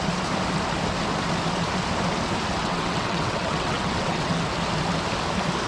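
Mountain stream rushing steadily over rocks in a small cascade close by.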